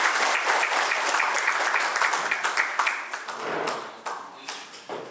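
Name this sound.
applause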